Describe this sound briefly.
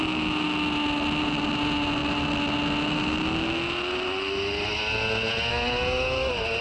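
Sport motorcycle engine heard from on board at track speed.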